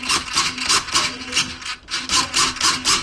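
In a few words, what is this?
servo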